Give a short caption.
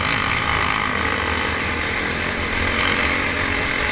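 Single-cylinder dual-sport motorcycle engine running under throttle as the bike climbs a rough dirt trail, heard from the rider's helmet with a steady rush of noise. The engine note swells and eases with the throttle.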